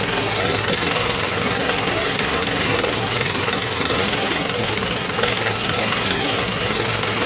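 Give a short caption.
Outrigger fishing boat's (bangka) inboard engine running steadily under way: a loud, even, rattling engine drone that doesn't change.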